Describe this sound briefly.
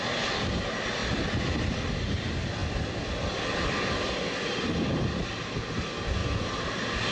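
Boeing 777-200LR's General Electric GE90 turbofan engines running at taxi power.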